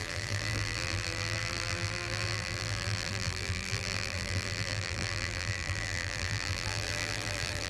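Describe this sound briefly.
Rotax Max 125cc single-cylinder two-stroke kart engine at racing speed, heard from on board, its revs climbing and falling several times as the kart accelerates and slows through a lap.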